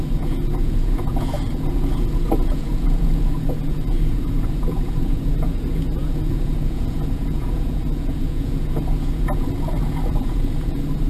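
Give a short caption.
Steady low rumble aboard a small fishing boat on open water, with a few faint clicks and knocks.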